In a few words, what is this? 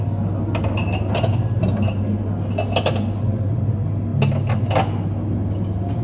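dishes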